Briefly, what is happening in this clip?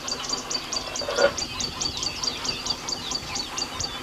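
A weaver colony chattering: a dense mass of high chirps, squeaks and buzzy notes from many birds at once.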